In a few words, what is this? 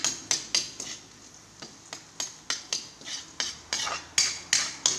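wok stirring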